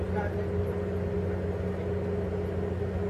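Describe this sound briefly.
Steady rumble and hum of an Amtrak passenger car running at speed, heard from inside the car, while a container freight train passes alongside on the next track.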